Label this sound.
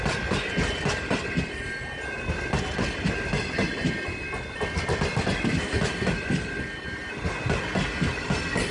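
passenger train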